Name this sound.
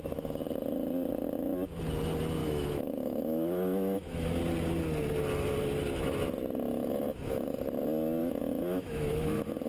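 motorcycle engine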